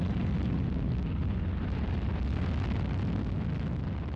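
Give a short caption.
Space Shuttle rocket launch.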